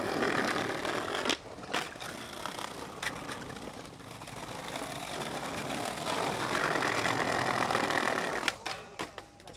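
Skateboard wheels rolling over brick pavers with a rough, steady rattle. Sharp clacks of the board come about one and a half seconds in, and a rapid clatter of the loose board hitting the ground comes near the end as a skater bails.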